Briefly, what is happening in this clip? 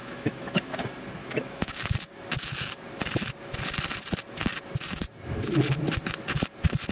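Wire-feed welding arc crackling in irregular runs on steel tubing.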